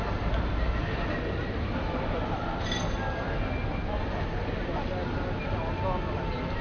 a demonstration of kurdish and yezidish people starts at Williy-Brandt-Platz, Essen
(Sony PCM D50, OKM2)